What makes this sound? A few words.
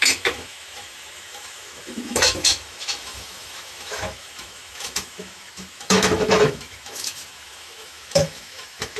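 dishes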